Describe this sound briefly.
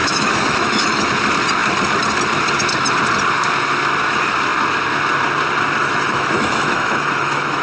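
Diesel railcar running along the line: steady engine drone mixed with the wheels' rolling noise on the rails.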